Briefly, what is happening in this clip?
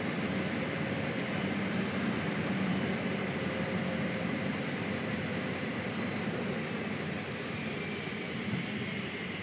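Floatplane's propeller engine running steadily, heard from inside the cabin as the plane moves on the water.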